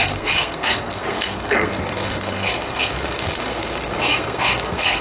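Rice paper dumplings frying in oil in a cast iron skillet, sizzling with frequent little pops. There is one sharper click a little under two seconds in.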